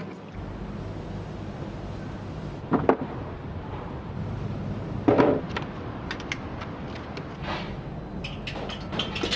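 Knocks and clunks of metal-framed stools being moved and set down on a hard floor, the loudest about five and a half seconds in. A run of lighter metallic rattles follows near the end as a metal wire-grid stand is handled. A steady low hum runs underneath.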